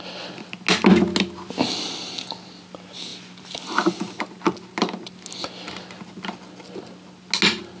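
Victorinox Swiss Army knife can opener cutting around the rim of a tin can, rocked forward a bite at a time: irregular metal clicks and short scrapes, the sharpest about a second in and again about seven and a half seconds in.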